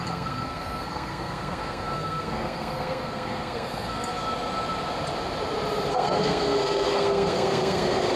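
Electric train drawing near, growing steadily louder with a steady whine. A clunk comes about five and a half seconds in, followed by stronger tones and louder rumble.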